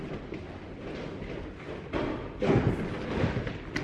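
Rustling and thumps from a large, heavy shopping bag as it is carried and handled, louder about two seconds in.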